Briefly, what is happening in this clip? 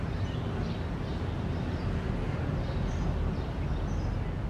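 Outdoor city ambience: a steady low rumble with birds chirping in short, scattered calls throughout.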